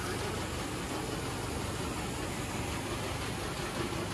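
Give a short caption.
Engine-driven farm machinery running steadily. It starts abruptly and holds an even noise with a steady low engine note throughout.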